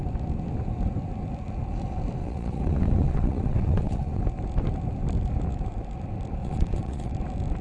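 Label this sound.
wind noise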